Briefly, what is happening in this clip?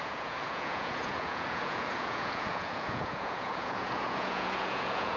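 Wind rushing over the microphone while riding a bicycle in road traffic, with the steady noise of motor traffic underneath and occasional low buffeting thumps.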